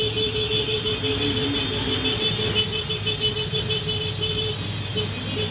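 A convoy of motorcycles and scooters riding together, engines running, with horns sounding over and over above the engine noise.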